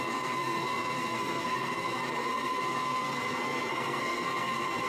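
Janome FM725 felting machine running steadily, its single cut-down hand felting needle punching wool into fabric. The motor's hum carries a steady high whine.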